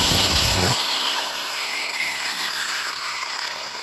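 Cordless angle grinder grinding steel held in a vise for about a second, then lifted off the work, its motor whine falling in pitch and fading as the wheel spins down.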